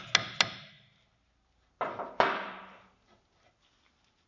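Hammer blows on a car's front brake assembly while a new brake disc is seated on the hub. There are three quick metallic strikes, then a pause, then two more about two seconds in, and the metal rings briefly after each strike.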